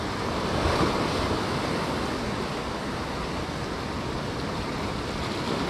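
Ocean surf washing steadily onto the beach, with wind on the microphone; the wash swells a little louder about half a second in.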